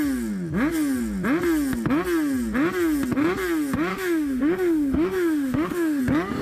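BMW S1000RR HP4's inline-four engine being blipped while standing, about a dozen quick revs in a row, each rising sharply in pitch and falling away, before the revs drop off near the end.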